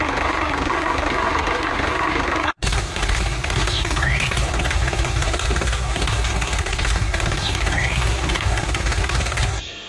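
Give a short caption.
Outdoor ambience with birds chirping.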